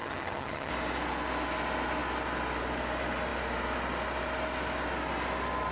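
Massey Ferguson 375 tractor's diesel engine running steadily under heavy load, pulling an overloaded sugarcane trolley hard enough that the front wheels lift off the ground.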